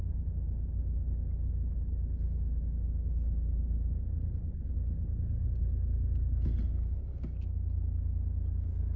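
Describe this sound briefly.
Steady low rumble of a car moving, heard from inside the vehicle through a phone's microphone. A few faint ticks sit on top of it.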